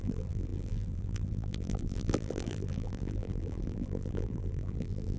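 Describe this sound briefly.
Wind buffeting the microphone as a steady low rumble.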